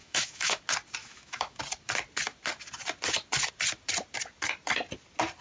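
A deck of oracle cards shuffled by hand: a quick run of short card snaps, about four a second, that stops just before the end.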